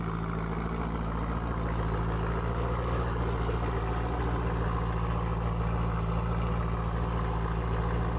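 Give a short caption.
BMW E92 M3's 4.0-litre V8 revved in a few quick rising-and-falling blips.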